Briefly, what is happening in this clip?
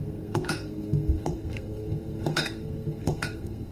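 Metal fork mashing bananas in a ceramic bowl, the tines striking the bowl in about nine sharp, irregular clinks.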